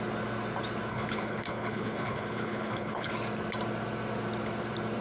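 Plastic spoon stirring and scooping a thick chicken-and-tofu stew in a pot: soft wet squelching with a few light clicks of the spoon against the pot, over a steady low hum.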